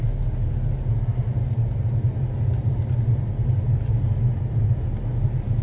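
Steady low rumble of a car driving slowly, engine and road noise heard from inside the cabin.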